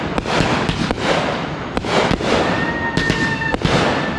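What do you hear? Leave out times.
Consumer aerial fireworks firing in quick succession: a dense run of sharp launch thumps and bursting bangs, with a few brief whistling tones among them.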